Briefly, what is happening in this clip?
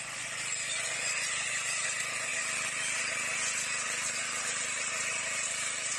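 Small engine of a walk-behind tiller running steadily as it pulls a mulch-film laying machine over a field bed.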